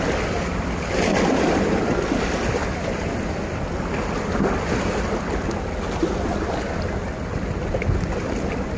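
Wind rushing over the microphone on top of sea water washing against shore rocks, swelling louder for a moment about a second in.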